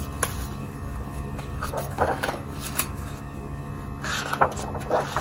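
Picture book being handled and opened, its pages turned: faint paper rustles and a few soft clicks and taps, the clearest rustles about one and a half seconds in and again near the end.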